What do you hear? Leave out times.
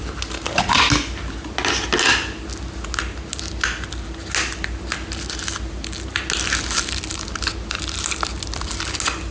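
A plastic slime tub being opened and yellow slime peeled and pulled out of it by hand: crinkly tearing and sticky crackling in irregular bursts. A few loud rips stand out.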